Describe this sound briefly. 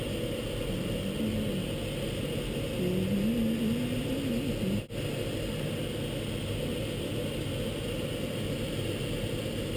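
Steady rush of air streaming over the canopy and fuselage of a Schempp-Hirth Mini-Nimbus sailplane in gliding flight, heard inside the enclosed cockpit with no engine.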